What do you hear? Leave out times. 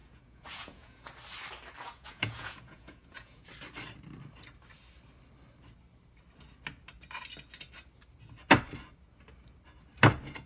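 Aluminium extrusion rails and corner brackets being slid and adjusted by hand: scattered light metal clinks and scrapes.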